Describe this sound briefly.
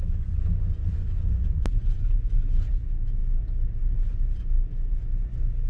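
Steady low rumble of an engine running.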